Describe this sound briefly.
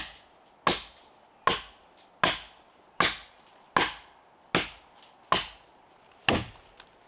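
Axe chopping into a standing tree trunk, cutting a felling notch.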